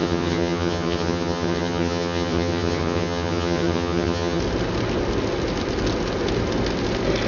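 Steady road and engine noise of a car driving in heavy rain, heard from inside the cabin, with rain ticking on the windshield. A windshield wiper swishes across the glass near the end.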